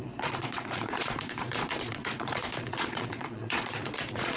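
Plastic mystery-bag packaging crinkling and crackling as it is handled and opened by hand. The rapid crackles start about half a second in and pause briefly near the end.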